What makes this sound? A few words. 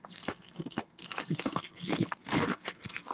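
shrink wrap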